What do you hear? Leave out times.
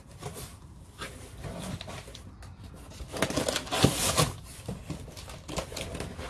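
Cardboard box being opened and handled.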